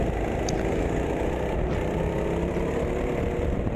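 Go-kart engine running steadily as the kart laps, heard from the driver's helmet, with a heavy low rumble underneath.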